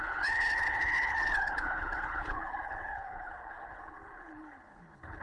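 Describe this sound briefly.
Electric motor and drivetrain of a Traxxas Stampede 4x4 RC truck whining under throttle over a low rumble, the pitch rising and falling as it is driven through snow.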